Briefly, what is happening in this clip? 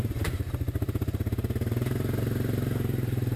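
ATV engine running close by at low speed.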